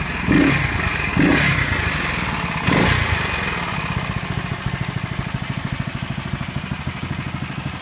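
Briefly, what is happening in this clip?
1972 Aermacchi Harley-Davidson Sprint SS350's horizontal single-cylinder four-stroke engine idling steadily.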